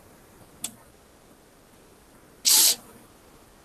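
A single short, loud burst of breath noise from a person close to the microphone, about two and a half seconds in, with a faint click about a second before it.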